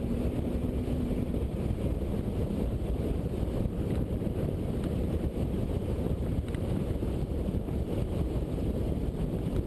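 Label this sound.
motorcycle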